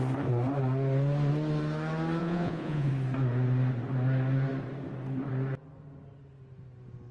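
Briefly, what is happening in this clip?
A Ford Sierra rally car's engine pulling hard up a twisting hill climb, its revs climbing and falling again and again through gear changes and lifts for the bends.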